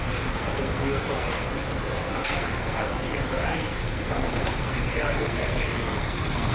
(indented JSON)
{
  "title": "Zhongzheng Rd., 羅東鎮成功里 - Corner",
  "date": "2014-07-27 10:18:00",
  "description": "In the Corner, Traffic Sound, At the roadside, Close to the traditional market\nSony PCM D50+ Soundman OKM II",
  "latitude": "24.67",
  "longitude": "121.77",
  "altitude": "14",
  "timezone": "Asia/Taipei"
}